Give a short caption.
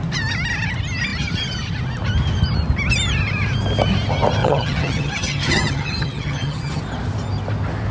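A flock of seagulls being hand-fed, calling over and over with many overlapping short cries.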